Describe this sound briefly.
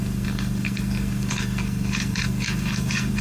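Light metallic clicks from a nut being turned by hand onto a terminal stud of a battery disconnect switch.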